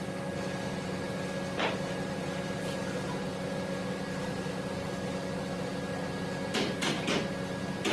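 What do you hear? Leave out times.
Steady machine hum in a workshop, with faint scraping and ticks as a wooden spatula works glue on a board.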